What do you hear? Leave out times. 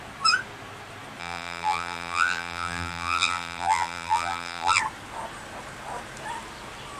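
Newborn Armenian Gampr puppies crying while they nurse: short, high-pitched cries with sliding pitch, scattered through and often coming several in quick succession.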